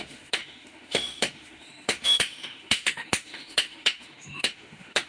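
Hammers striking a red-hot steel sword blade on an anvil: sharp, irregular blows about two to three a second, some leaving a brief metallic ring.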